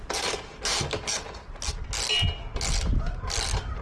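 Hand ratchet with a 10 mm socket running in a rack bolt, which is being left loose for now: short bursts of pawl clicking, about two a second, with a brief metallic ring a little past halfway.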